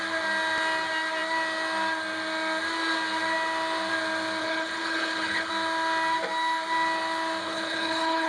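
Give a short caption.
Isel CNC milling machine's spindle running with a steady whine while an end mill cuts into a block of aluminium.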